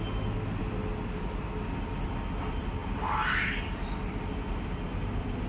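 Diesel engines of excavators and a dump truck running steadily, a low rumble with a hum, and one brief rising whine about three seconds in.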